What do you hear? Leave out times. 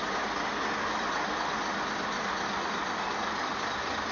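Engine of a pre-war AEC Regent double-deck London bus running steadily as the bus creeps forward under its own power, under heavy tape hiss.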